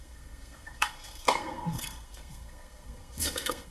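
Steel tweezers and gloved fingers handling a phone's frame: a few sharp clicks and taps, with a quick cluster of them near the end.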